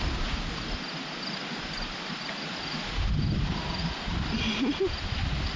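Outdoor ambience: gusty low rumble of wind on the microphone, strongest from about three and a half seconds in, with a faint steady insect trill high above it.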